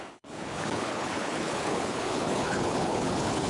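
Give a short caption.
Wind rushing across the microphone together with sea surf.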